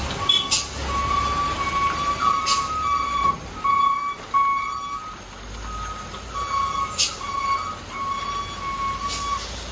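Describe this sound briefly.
Heavy container trucks' diesel engines labouring at low speed up a steep wet hairpin, a deep steady rumble with tyres hissing on the wet road.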